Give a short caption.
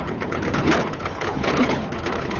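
Pickup truck driving on a rough dirt track, with wind buffeting the microphone in the open truck bed and a continual run of knocks and rattles from the bumpy ride.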